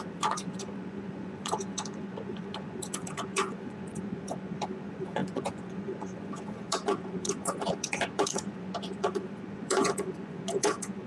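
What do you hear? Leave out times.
Irregular clicks, taps and light clatter of a metal pliers multitool and small parts being handled on a stone countertop, mixed with laptop keyboard and trackpad clicks.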